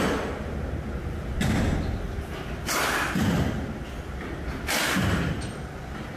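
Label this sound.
car lift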